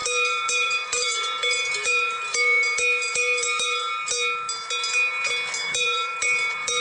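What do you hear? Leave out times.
Many bells on a flock of sheep clanking continuously: a dense, irregular jangle of metal strikes over several overlapping ringing tones.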